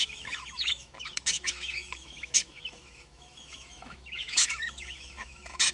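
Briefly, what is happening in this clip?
Budgerigars chattering and chirping, with frequent sharp clicks of beaks pecking at seed in a plastic dish.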